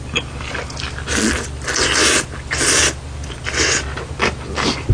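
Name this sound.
eating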